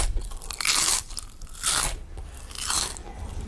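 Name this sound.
crunching food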